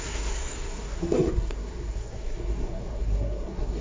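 Boneless chicken dry fry cooking down in a pan on a gas stove: a quiet, steady sizzle and hiss as the last of the juices cook off. A short low sound comes about one and a half seconds in.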